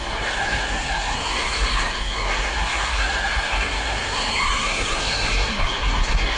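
Indoor go-kart's electric motor whining, its pitch rising as the kart accelerates out of a corner, dropping around one and a half seconds in, then climbing again down the straight before easing off near the end. Under it runs a low rumble of tyres and wind on the onboard microphone.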